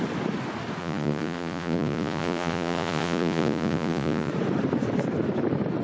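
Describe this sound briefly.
Wind buffeting the microphone over the steady wash of choppy sea water.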